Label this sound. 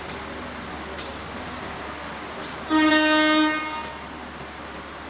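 train horn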